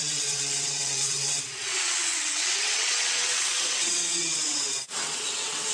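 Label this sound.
power grinder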